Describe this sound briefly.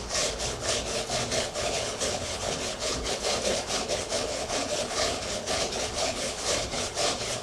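Peeled potato rubbed back and forth against a perforated cylindrical metal grater.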